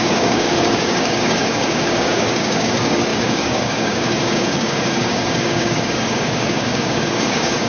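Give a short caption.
Steady hum of an MTR train standing at an underground platform with its doors open, its air-conditioning and on-board equipment running, over the station's ventilation noise.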